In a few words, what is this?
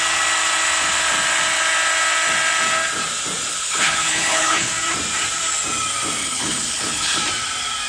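router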